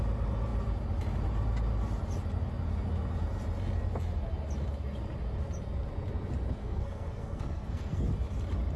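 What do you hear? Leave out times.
Semi truck's diesel engine running, heard from inside the cab as the truck drives across the yard: a steady low rumble.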